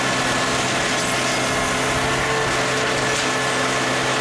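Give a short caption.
Engine of an orange hydraulic grapple loader running steadily, with whining tones above it that drop out and come back as the boom and grapple work.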